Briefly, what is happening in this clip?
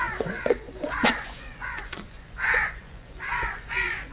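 Crows cawing again and again, short arched calls following one another through the whole stretch. A few sharp knocks of steel milk pails and a metal funnel being handled.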